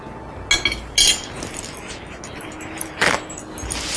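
Metal spoon clinking while tossing salad: three sharp clinks with a short ring, the loudest a little over a second in, and a third near the end.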